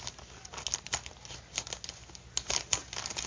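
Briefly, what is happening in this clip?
Plastic poly mailer bag crinkling and rustling as it is handled and cut open with scissors: dense, irregular crackles and snips.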